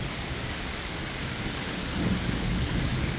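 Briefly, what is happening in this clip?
Steady heavy rain falling on a wet deck and paved driveway.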